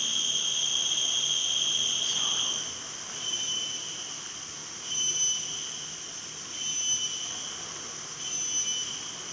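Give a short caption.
Rainforest insect whine: a high, steady tone with overtones.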